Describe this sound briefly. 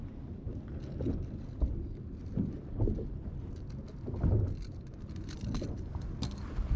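Choppy water slapping against the hull of a bass boat, with wind and jacket fabric rubbing on the microphone, making a steady rumble broken by irregular thumps.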